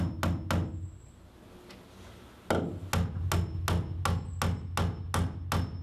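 Claw hammer driving short nails through a steel Simpson Strong-Tie H2.5 hurricane clip into a wooden truss: a quick run of strikes, about four a second, then a pause of about two seconds, then a longer run at the same pace, with a faint high metallic ring.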